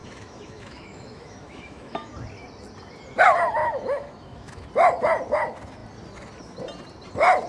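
A dog barking in three short bouts: one or two barks, then three quick barks, then two.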